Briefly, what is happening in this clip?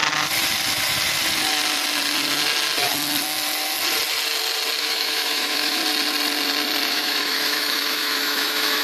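Electric angle grinder spinning a home-made paper cutting disc and cutting through cardboard with a steady, loud running noise.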